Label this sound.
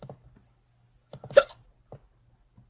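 hiccup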